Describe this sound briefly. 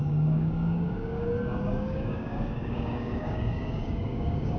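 Nuremberg U-Bahn driverless train, a DT3 unit, accelerating through a tunnel, heard from inside the front of the car: the traction motor whine rises slowly in pitch over a steady rumble of wheels on rail.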